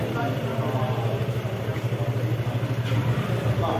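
Vehicle engine idling steadily, a low even hum, with voices of people nearby.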